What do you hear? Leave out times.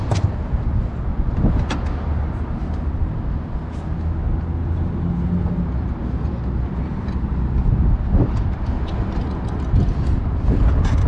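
Steady low rumble of road traffic, with scattered clicks and rustling from hands working wiring and plastic trim inside a car boot.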